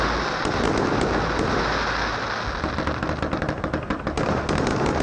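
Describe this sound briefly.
Aerial fireworks display of large shells: a dense, continuous barrage of launch thumps and shell bursts in rapid succession.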